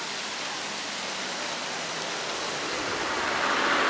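Rushing, churning water of a garbage-filled river, a steady hiss that grows louder near the end.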